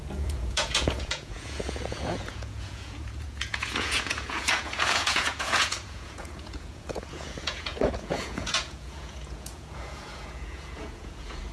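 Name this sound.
phone handling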